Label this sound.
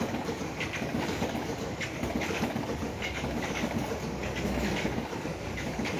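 passing train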